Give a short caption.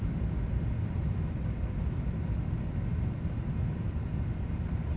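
Steady jet engine and airflow noise heard inside the cabin of a Boeing 777 in the climb after takeoff: an unbroken low rumble with no changes.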